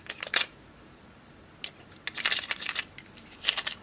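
Small plastic containers clicking and rattling as they are opened and handled: a strawberry-shaped plastic case and a small clear jar of glitter. There are two clicks about half a second in, a quick run of clicks and rattles from about two to three seconds in, and a few more clicks near the end.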